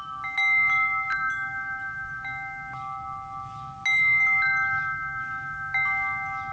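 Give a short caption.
Wind chimes struck in occasional clusters.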